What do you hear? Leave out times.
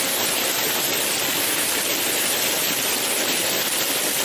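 Waterfall: water pouring down in a steady, unbroken rush.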